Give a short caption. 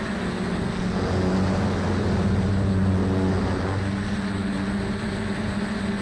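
DJI F450 quadcopter's four motors and propellers buzzing steadily, heard from on board.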